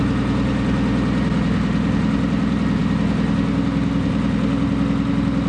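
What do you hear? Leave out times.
1973 Triumph TR6's straight-six engine idling fast just after starting, as the distributor is turned by hand to set the ignition timing by vacuum.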